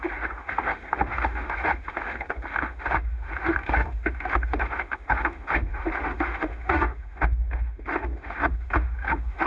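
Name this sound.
water splashing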